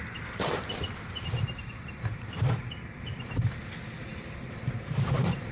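A heavy rubber inner tube being pulled out of a truck tyre: several dull thumps and rubbing noises as rubber drags and flops against the tyre.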